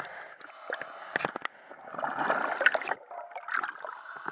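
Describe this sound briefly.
Underwater scuba breathing.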